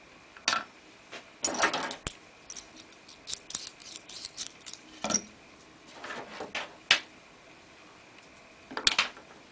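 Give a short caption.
Small metal hardware and wooden strips being handled and set down on a wooden workbench: irregular clicks, clinks and knocks.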